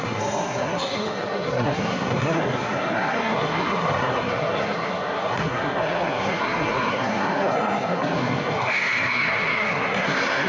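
A basketball bouncing on a gym's hardwood court amid indistinct voices and crowd chatter echoing in a large gymnasium, with brief high squeaks. A steady high-pitched tone starts suddenly about nine seconds in and holds for a second or two.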